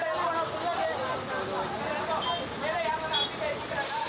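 Several people talking over one another, with a vehicle engine running steadily underneath.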